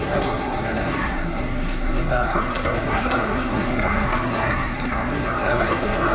Pingtung Station, Taiwan - Walking in the station
From the station platform, Through the underground passage, Went outside the station